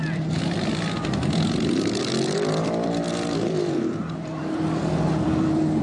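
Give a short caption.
V8 demolition derby cars revving hard, their engine notes rising and falling again and again as they accelerate and reverse, with several sudden metal-crunching hits of car on car.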